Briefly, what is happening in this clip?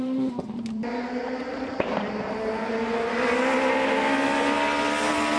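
Rally cars at full throttle on a tarmac stage. First a Škoda Fabia R5's turbocharged four-cylinder revs up and drops at each gear change as it drives out of a hairpin.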